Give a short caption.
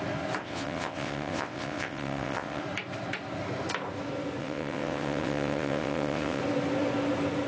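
Chef's knife chopping red bell peppers on a cutting board.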